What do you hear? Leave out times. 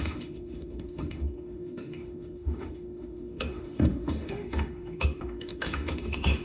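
Metal spoon clinking and scraping against a bowl as a small child scoops up curry rice.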